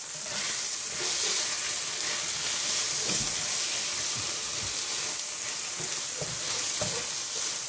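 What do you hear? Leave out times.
Strips of carrot, onion and green pepper sizzling as they stir-fry in a nonstick skillet for japchae.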